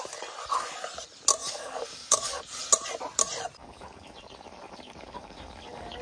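Metal spatula stirring and scraping leafy greens in a metal kadai, with several sharp clinks against the pan. About four seconds in the stirring stops, leaving the greens bubbling softly as they simmer.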